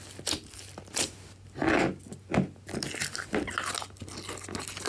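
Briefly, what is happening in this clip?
Glossy slime mixed with small foam beads being squished and kneaded by hand: irregular wet crackling and popping, with a few short pauses.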